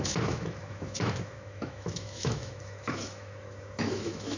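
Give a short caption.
Kitchen knife slicing chillies and garlic on a round wooden chopping board.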